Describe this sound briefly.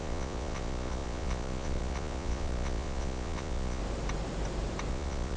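Car's turn-signal indicator clicking at an even, steady rate while the car waits at a red light, over a low steady hum.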